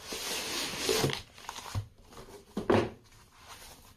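A corrugated cardboard box being opened by hand, with cardboard and foam packing rustling and sliding for about the first second and a half. There is a soft knock about two seconds in and a louder thump just before three seconds.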